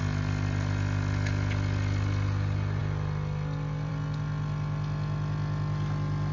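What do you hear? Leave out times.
Krups capsule coffee machine's pump buzzing steadily as it brews coffee into a glass mug.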